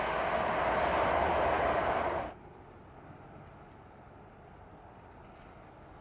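ED9M suburban electric multiple unit drawing close along the track: a steady, rising noise of wheels on rail and running gear. It cuts off suddenly about two seconds in, leaving a much quieter steady background.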